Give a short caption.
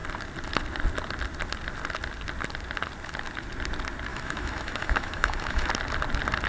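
Snowboard sliding through snow close to the camera.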